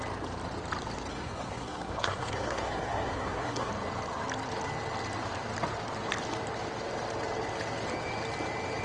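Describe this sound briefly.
Yamaha 50 outboard motor idling as the small boat moves slowly, with water lapping and trickling against the hull. A few light clicks and knocks.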